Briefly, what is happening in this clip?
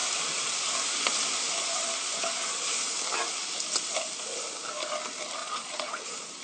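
Cold milk poured into a hot frying pan of sautéed onion, garlic, carrot and browned flour, sizzling.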